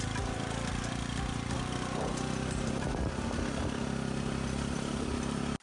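Motorcycle engine running steadily under way, heard from the moving bike; the sound cuts off abruptly about five and a half seconds in.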